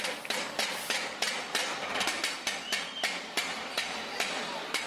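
Fast, rhythmic sharp knocks, about four to five a second, over a steady background hiss.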